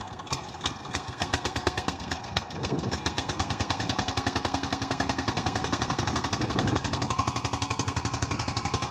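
Small boat engine starts up and runs with a rapid, even chugging, driving its propeller inside a wooden box to push water into a fishpond.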